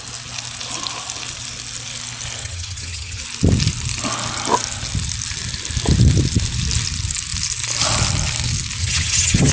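Oil sizzling around breaded fish fillets in a cast-iron skillet over campfire coals: a steady high hiss, with a few dull knocks around three and a half and five and a half seconds in.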